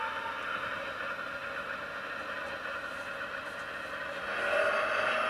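Recorded Napier Deltic diesel engine sound played by the DCC sound decoder through the tiny speaker of an N gauge Deltic DP1 model locomotive as it runs along the track: a steady, thin engine drone that grows louder about four and a half seconds in.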